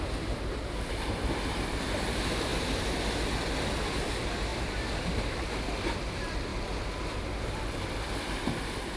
Jinshan, New Taipei City - Waves
11 July 2012, 08:12